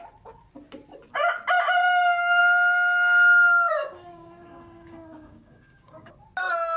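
Light Sussex rooster crowing: one long crow starting about a second in, held on one pitch and then dropping lower as it trails off. A second crow starts near the end.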